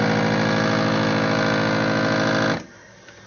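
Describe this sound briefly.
GameSaver Titanium vacuum sealer's pump running steadily as it draws the air out of a bag.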